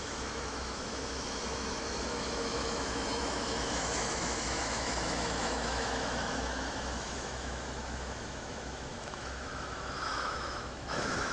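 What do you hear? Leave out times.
Single-cylinder Honda CG 150 Fan motorcycle engine idling at a standstill, a steady low hum under a wash of wet-road and wind noise.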